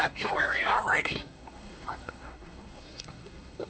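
A man's voice, soft and close, for about the first second and a half, then a quieter stretch of scattered faint clicks from eating.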